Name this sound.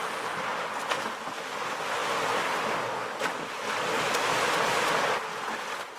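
birds and waves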